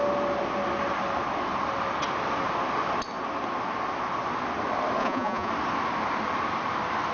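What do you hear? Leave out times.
A steady rushing noise, with a few faint metallic clicks from a wrench working the motorcycle's rear chain adjuster bolt.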